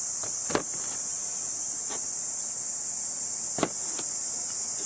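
Kitchen knife cutting eggplant on a plastic cutting board: a few short knocks of the blade on the board, the sharpest just under a second in and about four seconds in, over a steady high-pitched drone of insects.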